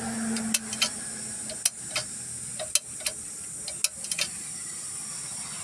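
Irregular metal clicks and taps from hand work on a Leyland truck's gearbox clutch housing, about a dozen spread over several seconds, over a steady high hiss.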